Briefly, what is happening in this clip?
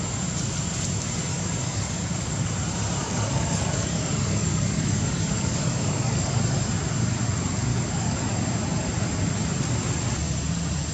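Steady background rumble and hiss, unchanging in level, with a thin constant high-pitched whine over it.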